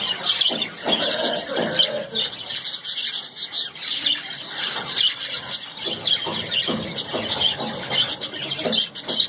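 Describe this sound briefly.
Many small birds chirping and twittering continuously in a busy, high-pitched chatter, with lower squeaky calls and rustles now and then.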